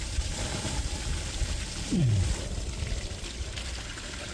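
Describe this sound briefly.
Water running and trickling steadily into a flooded trench from a live water supply pipe under repair.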